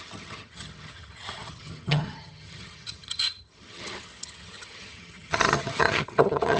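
Metal clinks and knocks of steel differential parts being handled in and against a Dana 30 axle housing, ending in a louder clatter of ringing metal clinks over the last two seconds as the parts go into the case.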